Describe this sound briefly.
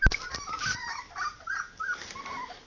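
Three-week-old puppies whimpering and yelping in short, high-pitched cries that come in several bursts.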